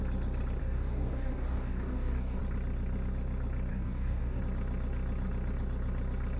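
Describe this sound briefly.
Kioti DK40se compact tractor's diesel engine idling steadily.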